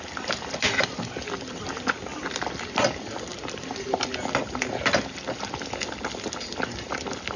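Thick gravy with chicken meatballs simmering in a metal saucepan, bubbling with small irregular pops, and a few sharp clicks of tongs against the pot.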